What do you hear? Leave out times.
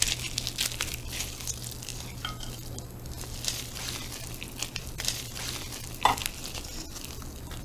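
Close-miked gloved hands tearing a grilled frog apart, with sparse faint crackles.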